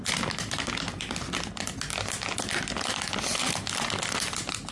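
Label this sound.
plastic wrapper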